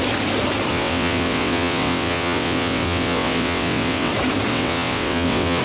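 Steady rush of flowing stream water, an even hiss with no breaks.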